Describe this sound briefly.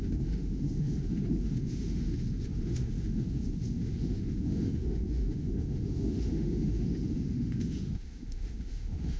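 Heavy low wind rumble buffeting a GoPro Hero 5's microphone on a fast mountain-bike descent over dirt singletrack, mixed with tyre roll and scattered knocks and rattles from a 2017 Specialized Stumpjumper over the bumps.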